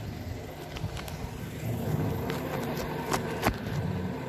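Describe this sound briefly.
Wind noise on a phone's microphone, a steady low rush, with a few sharp knocks as the phone is handled.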